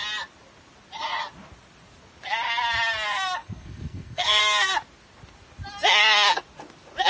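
Goats bleating: about six separate calls with short pauses between them, one of them long and quavering.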